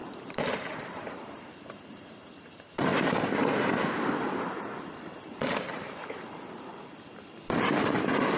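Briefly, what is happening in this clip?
A 9-shot, 2.5-inch consumer firework cake (Neon Rings) firing single shells. Each shell gives a sharp pop as it lifts from its tube.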